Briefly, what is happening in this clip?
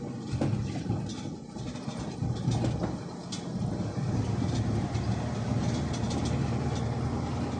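Tatra T148 truck's air-cooled V8 diesel engine running steadily under way, heard from inside the cab, with scattered knocks and rattles over the rough track.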